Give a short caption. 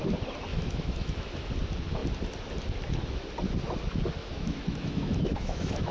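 Gusty wind rumbling and buffeting on the microphone, uneven throughout, over small splashes of choppy lake water around the boat.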